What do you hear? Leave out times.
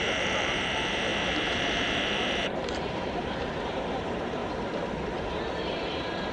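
Steady rushing outdoor ambience in an open-air stadium.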